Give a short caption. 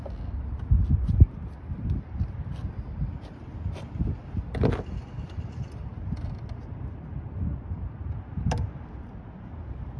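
Hands working among hoses and connectors in a car's engine bay as the lines are disconnected: irregular rustling, scraping and bumping, with a few sharp clicks.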